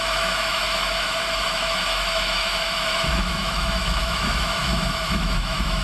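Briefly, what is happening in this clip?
Steady wind rush and engine drone of a Socata TB10 Tobago single-engine light aircraft on final approach, heard at the wing tip.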